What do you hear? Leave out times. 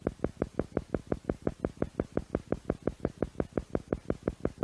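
Theta meditation tone.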